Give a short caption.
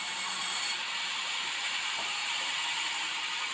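Vertical band sawmill sawing bengkirai hardwood boards: a steady, hissing sawing noise.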